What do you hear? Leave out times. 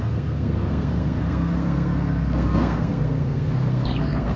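Engines of off-road race vehicles, UTVs and a desert buggy, running as they drive past one after another at parade pace, their pitch rising and falling as they rev.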